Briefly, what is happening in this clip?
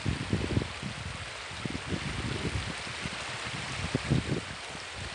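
Shallow, stony river running steadily.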